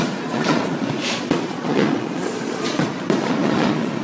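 Aerial fireworks shells bursting: four sharp bangs, the loudest about one and a half seconds in, and two in quick succession about three seconds in.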